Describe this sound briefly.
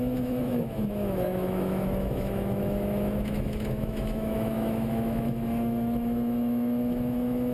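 Rally car engine heard from inside the cabin, accelerating flat out along a straight: its pitch climbs slowly in each gear.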